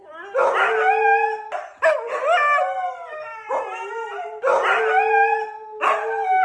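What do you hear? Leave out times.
Siberian huskies howling in a long string of wavering calls that rise and fall in pitch, with short breaks between them.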